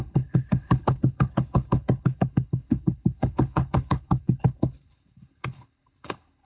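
Rapid, even tapping of an Archival Ink pad against a rubber stamp to ink it, about seven soft knocks a second, stopping about five seconds in. Two single knocks follow near the end.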